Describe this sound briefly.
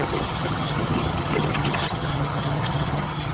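Hand ratchet wrench with a socket working screws out of a soft aluminium battery case: scattered light metallic clicks.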